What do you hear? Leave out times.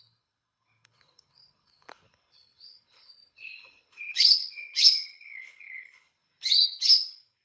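Caged male green leafbird (cucak ijo mini) singing. Sharp, high chirps come repeatedly, often in quick pairs or threes. Between them are runs of softer, lower warbling twitter, with short pauses.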